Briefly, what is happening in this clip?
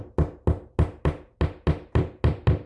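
Steel claw hammer lightly tapping a plastic wall anchor into a drilled hole in a drywall ceiling.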